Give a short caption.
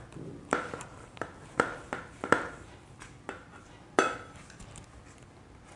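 A metal pipe used as a rolling pin, rolling and knocking on a wooden tabletop as it flattens a sheet of clay.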